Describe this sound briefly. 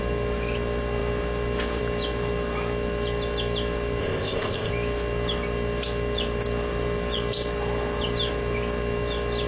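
17-day-old Barred Rock chicks peeping: short, high chirps scattered irregularly, a few louder than the rest, over a steady hum.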